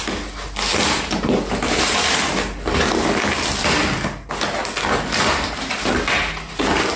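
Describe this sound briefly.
Cardboard mailer being cut and torn open by hand: a run of irregular scraping, ripping and rustling of cardboard, with knocks as the parcel is handled on the table.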